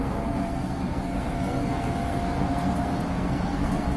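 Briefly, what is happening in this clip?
Train running at speed, heard from inside the passenger car: a steady low rumble with a thin steady whine above it.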